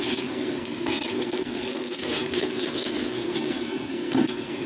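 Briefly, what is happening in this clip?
Long kitchen knife cutting up a whole raw chicken on a wooden cutting board: skin and joints tearing and snapping in short scattered clicks.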